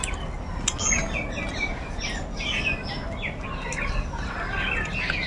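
Birds chirping: many short, high calls, some with quick falling notes, over faint steady background noise.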